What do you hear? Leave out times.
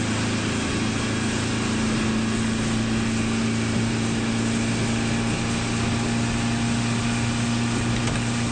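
Outboard motor running at speed on a planing boat.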